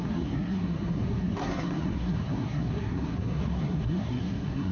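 Hydrogen fuel-cell boat's electric drive running as it approaches: a steady low rumble, with one sharp click about one and a half seconds in.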